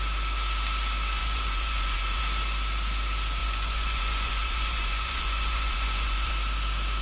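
Computer mouse button clicks, a single click and then three quick pairs a second or two apart, over steady recording hiss with a faint high whine.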